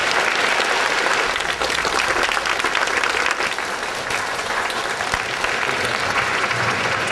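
A large audience clapping, sustained and steady throughout.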